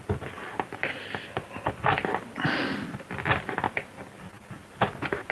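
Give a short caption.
Lino cutting gouge carving short strokes into a linoleum block: a rapid, irregular run of small scratchy scrapes and clicks.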